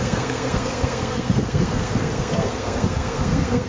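A swarm of honey bees buzzing at close range, one dense, steady hum as the bees mill over the capture box and pour out of its newly opened entrance.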